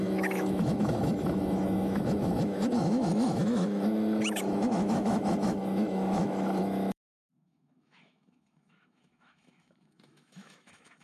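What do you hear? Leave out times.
Heavy diesel engine running at a steady speed, heard loud from inside a truck cab.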